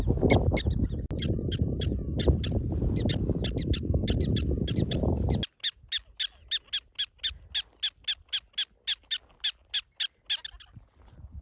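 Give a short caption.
Black-tailed prairie dogs calling.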